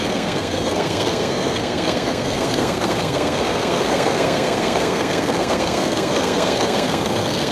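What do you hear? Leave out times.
Steady wind rush over a helmet-mounted camera's microphone while riding at road speed, with the 2007 Kawasaki Ninja 250's parallel-twin engine running underneath.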